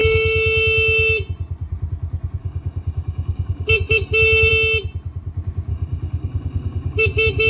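Motorcycle electric horn pressed from the handlebar button in three bursts, each two quick beeps then a held beep of about a second. Under the horn a motorcycle engine idles with a steady rapid pulse.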